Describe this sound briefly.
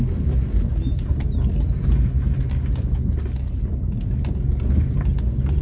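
Car driving along a rough, potholed road, heard from inside the cabin: steady engine and tyre rumble with frequent small rattles and knocks as the car goes over the broken surface.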